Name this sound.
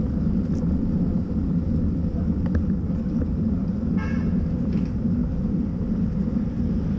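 wind noise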